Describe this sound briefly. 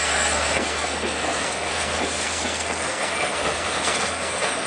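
Long Island Rail Road train sounding its horn in two long blasts as it approaches the grade crossing, the chord dropping slightly in pitch as it nears.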